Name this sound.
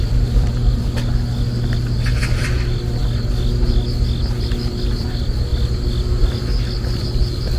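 insects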